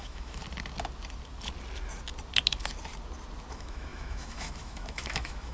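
Small clicks and rustles of hands working among motorcycle wiring and plastic connector blocks inside a headlight shell, with a sharper double click about two seconds in.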